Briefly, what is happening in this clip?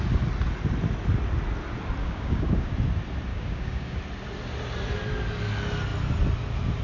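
Steady low vehicle rumble with wind buffeting the microphone and faint voices in the background.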